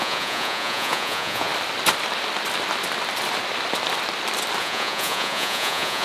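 Steady, heavy rain falling, with scattered sharper drop impacts; the sound cuts off abruptly near the end.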